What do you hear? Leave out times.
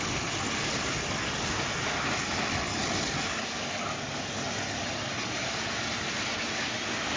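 Passenger train running steadily along the track, heard from inside an open-sided carriage.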